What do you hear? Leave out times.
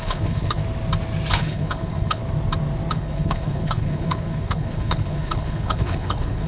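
Jaguar XE's 2.0-litre 180 hp four-cylinder diesel running at very low speed, heard from inside the cabin as a steady low rumble.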